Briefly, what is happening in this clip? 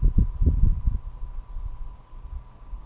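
Soft, low thumps of a paintbrush dabbing paint onto a canvas lying on a table, in irregular clusters, with a faint steady hum throughout.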